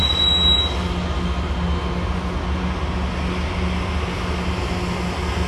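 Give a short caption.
Freight train rolling by on a curve.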